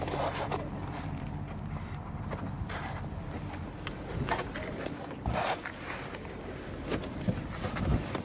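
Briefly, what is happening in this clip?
Steel scissor jack and lug wrench being handled and pressed into a foam storage tray: irregular metal clicks and knocks, with short rubbing squeaks of the foam.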